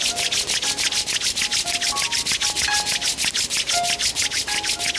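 Palms rubbed together briskly to warm them: a fast, even rasping of about nine strokes a second.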